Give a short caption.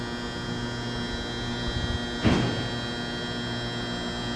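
Steady electrical hum made of several held tones, the lowest one pulsing evenly on and off.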